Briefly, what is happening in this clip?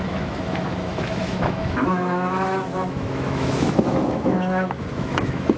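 Boat noise: a steady low motor drone under wind and water rush.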